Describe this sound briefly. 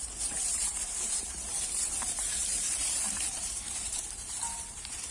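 Pit bull puppies suckling at their mother: scattered small smacking clicks and dry straw rustling as they shift, over a steady high hiss.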